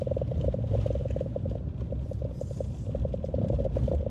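Car cabin noise while driving slowly: a low engine and road rumble with a steady, fast-pulsing mid-pitched buzz over it.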